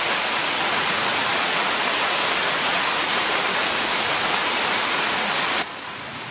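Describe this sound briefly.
Steady hiss of outdoor background noise that jumps in level at each cut, with a handful of short mouth sounds, each falling in pitch, from eating cooked snails, sucking the meat from the shells.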